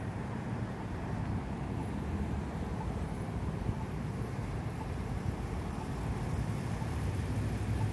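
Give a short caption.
Road traffic at an intersection: cars idling and driving past, engines and tyres.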